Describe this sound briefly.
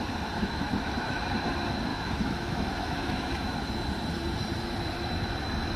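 Tyne and Wear Metro electric train passing close by: a steady rumble of wheels on the rails with a high steady whine.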